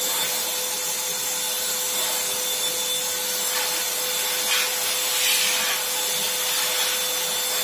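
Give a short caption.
Black & Decker HVLP400 electric paint spray gun running while spraying: a steady motor whine over a hiss.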